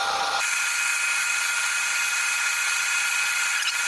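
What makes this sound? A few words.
milling machine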